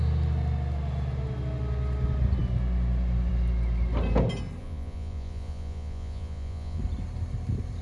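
Caterpillar 924H wheel loader's diesel engine running hard while the bucket is raised on the lift arms, then dropping to a lower, quieter run about halfway through, with a short rattle at the change.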